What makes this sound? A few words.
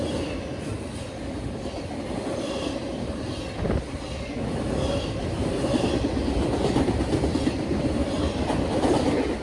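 freight train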